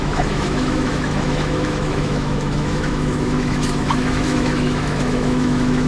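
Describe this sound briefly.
Honda four-stroke outboard motor running steadily at trolling speed, a constant low engine hum.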